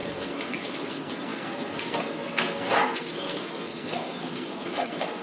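Hot oil sizzling in a kadhai as freshly added chopped green chillies fry with cumin and coriander seeds: a steady hiss with a few louder crackles about one and a half to two and a half seconds in.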